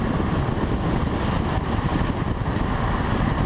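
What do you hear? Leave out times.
A car driving at steady speed: a continuous deep rumble of road and engine noise with wind rushing over a camera mounted on the car's hood.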